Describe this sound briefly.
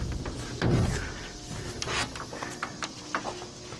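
Handling noises: a few heavy knocks and thumps among lighter clicks and taps.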